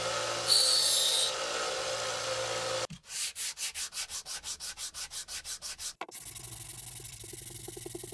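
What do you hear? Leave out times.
A 1-inch by 30-inch belt and 5-inch disc combination sander runs with a steady hum while a wooden handle is pressed against it, grinding and hissing as the wood is shaped.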